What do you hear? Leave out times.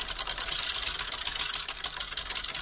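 A spinning prize wheel's flexible pointer clicking against the pegs around its rim.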